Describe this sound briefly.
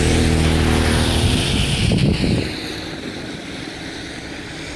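A motor vehicle passing.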